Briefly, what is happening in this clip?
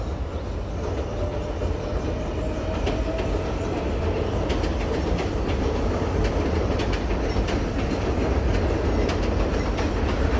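New York City Subway 7 train running across the steel elevated viaduct overhead: a heavy rumble with wheels clattering over the rail joints.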